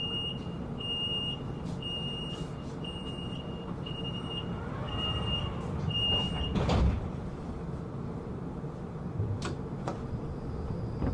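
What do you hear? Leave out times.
Tram door warning signal.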